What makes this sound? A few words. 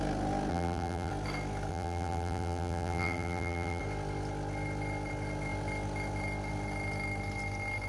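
espresso machine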